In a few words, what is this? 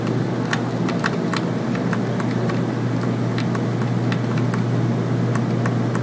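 computer keyboard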